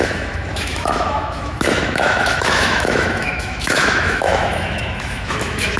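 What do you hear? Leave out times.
Pickleball rally.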